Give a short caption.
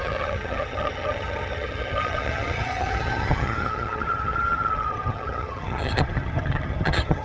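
Electric motor of a custom electric Puch Maxi moped whining as it rides.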